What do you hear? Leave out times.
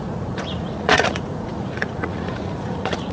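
Skateboard with its trucks loosened until the bolts barely hold, on concrete.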